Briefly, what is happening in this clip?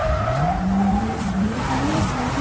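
Turbocharged BMW M50 straight-six in a rear-wheel-drive Mk1 Golf drift car, heard from inside the cabin, its revs rising and falling over and over as the throttle is worked through drifts, with the tyres skidding.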